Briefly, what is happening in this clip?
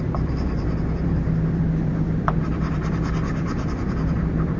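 Pencil shading on paper: rapid, scratchy back-and-forth strokes that come and go in stretches as the shading is blended from dark to light. A steady low hum runs underneath.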